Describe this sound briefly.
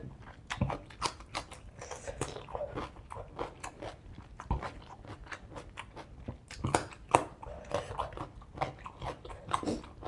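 A person eating, with irregular crunches and wet chewing and biting sounds close to the microphone, going on throughout.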